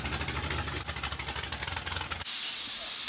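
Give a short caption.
Off-road race car's engine running with a choppy, pulsing note as it rolls in.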